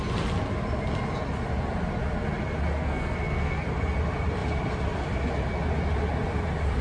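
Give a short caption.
Inside a BART Fleet of the Future rapid-transit car running at speed: a steady, loud low rumble of wheels on rail, with a faint high whine over it.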